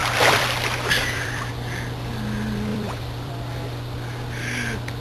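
Water splashing as a swimmer strokes through a swimming pool: two loud splashes in the first second or so, then quieter water, and another splash near the end.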